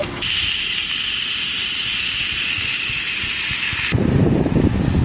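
Sausage, peppers and onions sizzling in a cast-iron skillet on a camp stove, a steady hiss. About four seconds in it gives way to wind buffeting the microphone with a low rumble.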